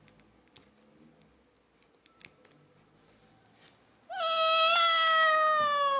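A few faint plastic clicks of toy pieces being handled, then one long, drawn-out meow of about two seconds that slowly sinks in pitch, cut off by a click.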